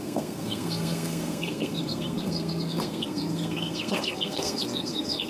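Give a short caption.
Birds chirping outdoors in repeated runs of quick, high notes, over a steady low hum, with a few sharp clicks.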